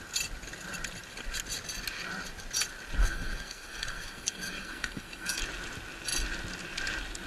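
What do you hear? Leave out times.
Loose rattling and clicking over a low rumble of wind on the microphone.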